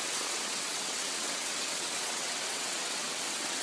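Steady, even rushing of falling water from the nearby waterfall, a faint wash of hiss with no separate splashes.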